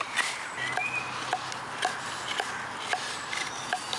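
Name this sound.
knife carving wood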